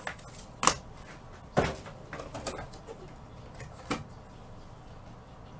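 Gloved hands handling a trading-card box and its cards: scattered soft clicks and rustles, with sharper clicks about one and two seconds in and again near four seconds.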